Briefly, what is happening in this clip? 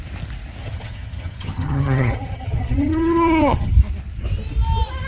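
Sirohi goats bleating, several calls in turn.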